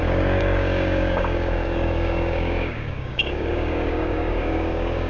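Honda ADV 160 scooter's single-cylinder engine running at steady revs on a climb. It eases off for a moment about three seconds in, then picks up again.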